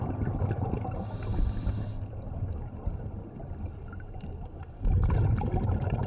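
Water sloshing and gurgling, with a louder surge about four and a half seconds in.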